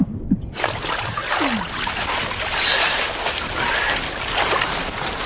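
A few low pulses underwater, then a sudden switch to a steady rush of wind and splashing water as a diver in a drysuit climbs out of a hole in the sea ice.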